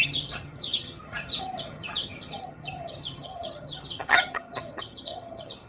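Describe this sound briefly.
Continuous rapid high chirping of many birds.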